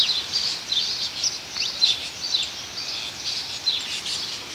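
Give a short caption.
Small birds chirping on and off throughout: many short, high calls over a faint outdoor hiss.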